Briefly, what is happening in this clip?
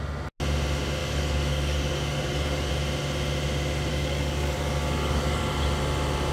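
Steady hiss of rumen gas escaping through a trocar cannula in a bloated cow's left flank, over a constant low hum.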